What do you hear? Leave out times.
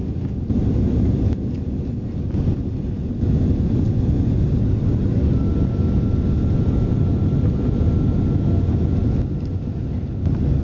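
Steady low rumble of jet engines and airflow inside the cabin of a Bombardier CRJ900 regional jet on its descent.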